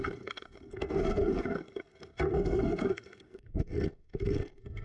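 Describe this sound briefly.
Hand tools scraping and prying gravel out of cracks in river bedrock, with stones clattering and knocking irregularly throughout.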